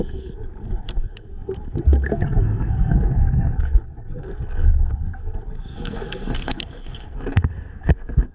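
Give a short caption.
Underwater audio through a GoPro housing as a scuba diver backs blind out of a narrow tunnel.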